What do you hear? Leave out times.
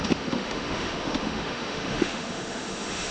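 Loaded touring bicycle jolting over a rough dirt track.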